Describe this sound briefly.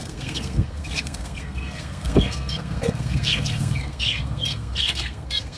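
Zebra finches chirping in quick short calls and fluttering their wings, over a steady low rumble of handling noise.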